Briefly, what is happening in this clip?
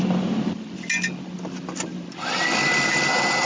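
Clatter and scraping of the fuel being worked in a brake drum forge.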